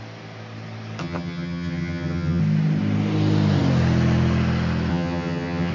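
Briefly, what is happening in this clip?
Quadcopter drone's propellers and motors humming overhead in several steady tones.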